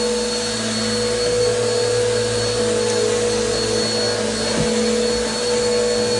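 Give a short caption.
Bissell PowerForce Helix upright vacuum cleaner running steadily as it is pushed over a carpet rug, its motor giving an even, unbroken whine.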